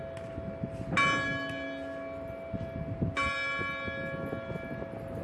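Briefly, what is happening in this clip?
Single chapel clock bell striking the hour.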